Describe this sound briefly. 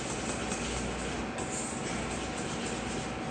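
Spatula scraping and stirring a thick butter, sugar and egg paste around a stainless steel bowl by hand, in repeated soft strokes, as the egg is worked in until it emulsifies. A steady background hum runs under it.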